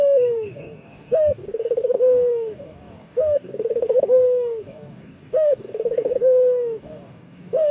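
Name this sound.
dove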